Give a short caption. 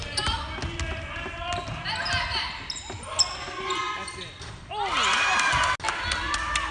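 Basketball being dribbled and bouncing on a hardwood gym floor, with players and spectators calling out and shouting at intervals, echoing in the large hall.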